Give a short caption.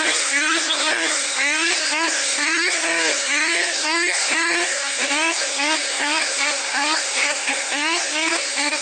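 Shibaura 34 mm-bore two-stroke brush cutter running at high revs while cutting grass.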